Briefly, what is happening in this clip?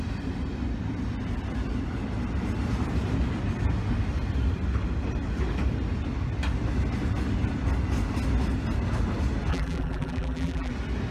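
Freight train wagons rolling past at close range: a steady low rumble of steel wheels on rail, with occasional faint clicks over the rail joints.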